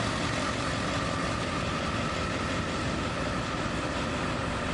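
Cummins ISL9 inline-six diesel of a NABI 416.15 transit bus running with a steady drone, heard from inside the rear of the bus near the engine.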